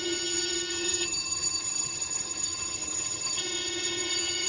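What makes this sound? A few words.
locomotive alarm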